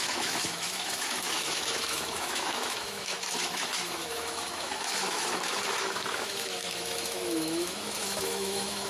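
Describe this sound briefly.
Bagless upright vacuum cleaner running over carpet as it sucks up a mix of small hard debris, which clatters and rattles through the nozzle into the dust cup in uneven bursts.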